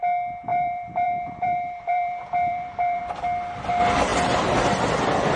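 A railway level-crossing alarm bell rings about twice a second as a diesel limited express train approaches. About four seconds in, the train passes close by and its rushing and rail noise drowns out the bell.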